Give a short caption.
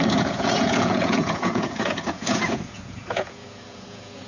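A child's plastic toy coaster car rolling down its plastic track and out onto the grass.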